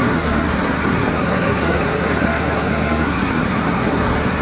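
Farmtrac 50 (Ford 3600) tractor's three-cylinder diesel engine running steadily at a fixed 1500 rpm with no load.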